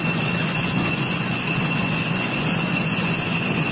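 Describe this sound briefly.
Steady, high-pitched insect drone held on one unchanging tone, over a low, even rumble of outdoor background noise.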